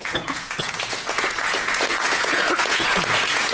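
Audience applauding the end of a poem: dense clapping that builds slightly and then holds steady.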